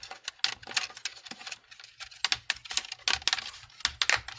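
Plastic screen bezel of an Acer Predator Helios 300 laptop being pried and pulled off the display lid by hand, its clips popping loose in a rapid, irregular run of sharp clicks and snaps.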